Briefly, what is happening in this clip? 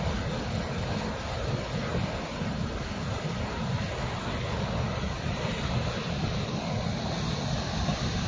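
Fast mountain river rushing over a weir and rapids: a steady, unbroken rush of white water.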